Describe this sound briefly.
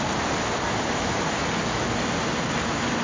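Steady roar of road traffic: an even wash of noise with no distinct events.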